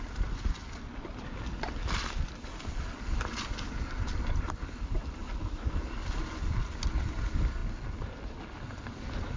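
Wind buffeting the microphone with a steady low rumble as a mountain bike rides a trail, with a few sharp clicks and knocks from the bike and trail.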